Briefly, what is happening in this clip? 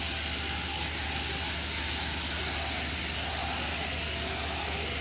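Machine sheep-shearing handpiece on an overhead-drive down tube, running steadily as it cuts through the fleece: a continuous hiss with a steady low hum underneath.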